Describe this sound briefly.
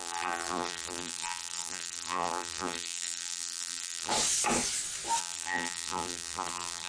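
Grated raw mango, peanuts and lentils frying in hot oil in a black kadai, stirred with a wooden spatula: a steady sizzle with many quick knocks and scrapes of the spatula on the pan.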